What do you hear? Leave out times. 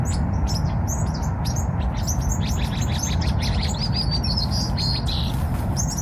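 Many small birds chirping together in a dense, continuous chorus.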